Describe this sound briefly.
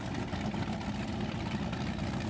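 Performance speedboats running past one after another at speed. Their engines make a loud, steady drone.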